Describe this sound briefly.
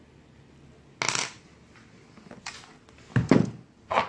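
Small hard parts knocking and clattering on a tabletop: several separate sharp knocks.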